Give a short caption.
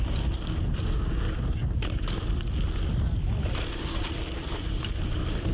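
Rocky Mountain Thunderbolt mountain bike riding fast down a dirt singletrack: a steady rush of wind on the action-camera microphone and tyres rolling over dirt and roots, with frequent knocks and rattles from the bike over bumps.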